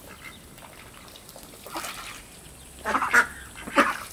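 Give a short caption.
Indian Runner ducks quacking in short, irregular calls while feeding.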